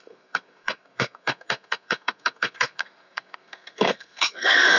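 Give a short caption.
Graphics tablet pen tapped repeatedly on the tablet surface.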